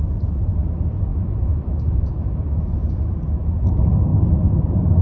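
Steady low road rumble of a car cruising on an expressway, tyre and engine noise heard inside the cabin, growing a little louder about four seconds in.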